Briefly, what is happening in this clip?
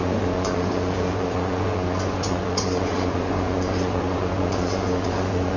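Steady mechanical hum, with light, irregular clicks and scrapes of a metal spatula stirring food in a black wok.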